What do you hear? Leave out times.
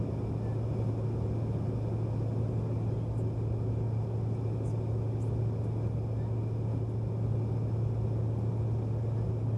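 Cabin noise of a Bombardier CRJ-900 at cruise: the steady low drone of its rear-mounted General Electric CF34 turbofans and the rush of airflow, with a faint steady high whine.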